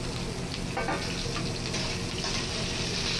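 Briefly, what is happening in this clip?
Onion, ginger, green chillies, cashews and garlic sizzling in hot vegetable oil in a metal kadai, with a spatula stirring and scraping them around the pan.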